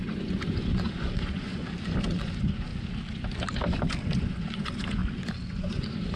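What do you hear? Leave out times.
Choppy water lapping against a small outrigger boat's hull.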